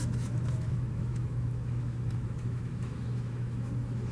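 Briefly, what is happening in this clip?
Steady low hum.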